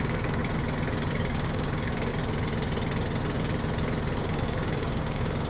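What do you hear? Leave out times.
A boat's engine idling steadily, a low, even running sound with no change in pace.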